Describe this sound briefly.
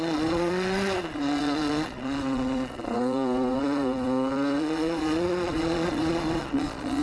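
Yamaha YZ80 two-stroke single-cylinder engine revving up and down as the bike is ridden hard.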